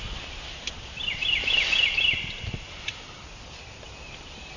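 Turkey yelping: a quick run of about five high, falling notes, roughly four a second, over faint rustling.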